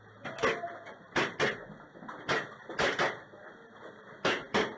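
Airsoft guns firing single shots, about nine sharp cracks at uneven intervals, some coming in quick pairs.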